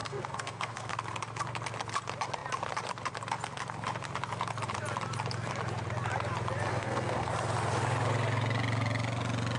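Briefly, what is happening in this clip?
Many horses' hooves clip-clopping on an asphalt road as a group of riders passes, a dense run of overlapping hoof strikes.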